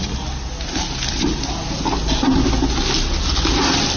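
A plastic electricity meter cover being handled: a couple of light clicks and knocks, about a second apart, and a brief rustle near the end, over a low rumble.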